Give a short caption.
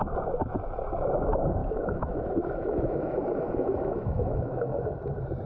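Underwater recording from a snorkeler's camera: muffled rushing water noise against the camera housing, with a few sharp knocks.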